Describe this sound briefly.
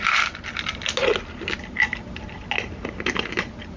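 Capsules rattling and clicking in a plastic supplement bottle as it is handled and opened.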